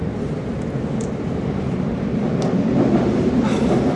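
Metro train running, heard from inside the carriage: a steady low rumble that swells about two and a half seconds in, with a sharp click just before.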